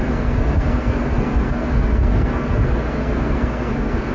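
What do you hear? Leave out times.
Low, uneven rumble of microphone noise with a few soft thumps and a faint steady hum.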